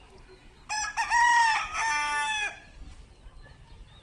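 Rooster crowing once, a loud cock-a-doodle-doo of about two seconds in several joined phrases, starting about a second in.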